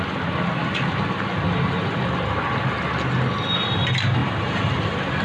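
Steady low rumble of prawn masala curry simmering in a pan on an induction cooktop, with one short clink about four seconds in.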